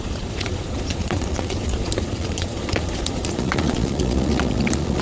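Small wood campfire crackling, with a few sharp pops, the loudest about a second in, over light rain patter.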